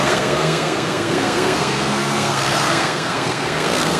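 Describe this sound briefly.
Motocross dirt bike engines revving up and down on the track, over a steady murmur of crowd chatter.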